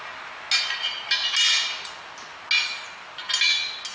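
Steel bolts, washers and a towbar end plate clinking together as the bolts are fitted by hand: several short metallic clinks, each ringing briefly.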